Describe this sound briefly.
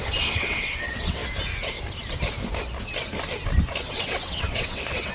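Hoofbeats of a large, tall horse moving around a sand round pen, dull thuds in deep sand footing.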